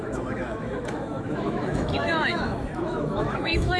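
Indistinct chatter of several people talking. A higher voice stands out about one and a half seconds in and again near the end.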